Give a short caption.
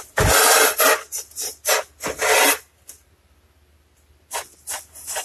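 Irregular rubbing and scraping noises in several short bursts.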